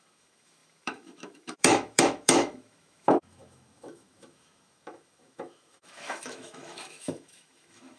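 Knocks and taps of metal on wood as an old muzzleloader rifle's walnut-free original stock is taken apart, its pins and fittings worked out with a punch. Three sharp knocks come a little after one and a half seconds in and another shortly after, then lighter taps and a stretch of scraping and rubbing.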